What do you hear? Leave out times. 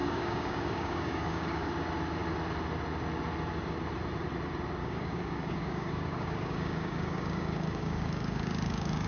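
Kubota M6040SU tractor's four-cylinder diesel engine running steadily under load as it drags a rotary tiller through flooded paddy mud.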